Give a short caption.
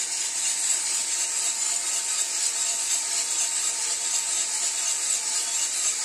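Cormorant CR600 electric coffee roaster running mid-roast, just past first crack: steady rattling of beans tumbling in the turning drum over a constant high fan hiss.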